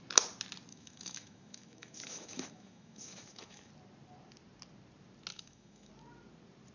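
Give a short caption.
Empty plastic bottle crinkling and crackling as it is handled, in irregular bursts of clicks and rustles.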